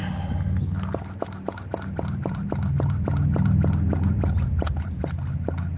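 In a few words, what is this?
vacuum pump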